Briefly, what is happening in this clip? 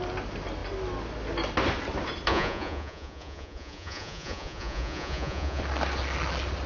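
Off-road Jeep Wrangler's engine running with a steady low rumble, mixed with outdoor noise and faint voices.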